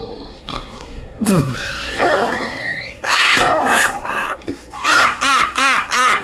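A man's loud, strained grunts and cries as he forces out heavy reps on a weight machine. They end in a quick run of six short, hoarse yells about a third of a second apart, with a pig-like, boar-like quality.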